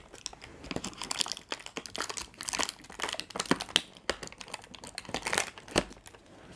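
Packaging crinkling and rustling in irregular bursts as a wrapped eyeliner brush is pulled out of a cardboard advent-calendar compartment and handled; it dies down about a second before the end.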